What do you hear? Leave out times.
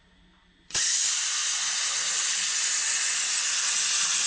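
CNC plasma cutter torch cutting steel plate: a loud, steady hiss of the plasma arc.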